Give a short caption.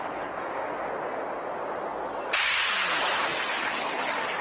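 BM-27 Uragan multiple rocket launcher firing 220 mm rockets.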